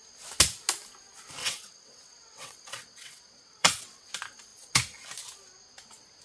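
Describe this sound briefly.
Irregular sharp knocks and clicks.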